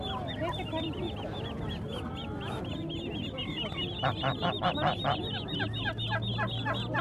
A big market takes place every Thursday in this small Indian town. Next to the cemetery instead selling animals: cows, pigs of the Indies, geese, chickens ...